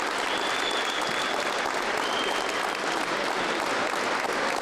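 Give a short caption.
A crowd of players and spectators clapping steadily, with several short, high, steady whistles sounding over the applause in the first part.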